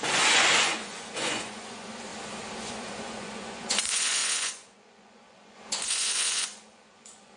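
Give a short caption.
MIG welder tacking expanded steel mesh to its steel frame.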